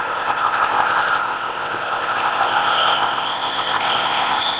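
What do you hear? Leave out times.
Class 37 diesel sound from a Soundtraxx Econami DCC sound decoder, played through the small speaker of a Bachmann OO gauge model locomotive.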